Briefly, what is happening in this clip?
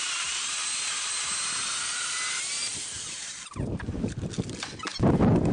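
Skil worm-drive electric saw driving a Prazi Beam Cutter chain bar, cutting lengthwise through a log at a steady pace. It makes a loud, high whine that wavers as the load changes.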